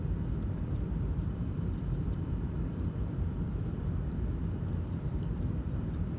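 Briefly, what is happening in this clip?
Steady low rumble of cabin noise inside a McDonnell Douglas MD-88 airliner on approach to landing: airflow and its tail-mounted turbofan engines, with no change in level.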